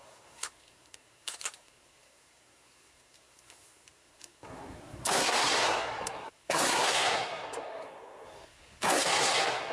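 AR-15-style rifle firing from a bench rest: four loud shots one and a half to two and a half seconds apart, each with a long echoing decay, with a fainter shot just before them. A few light clicks of handling come before the shooting.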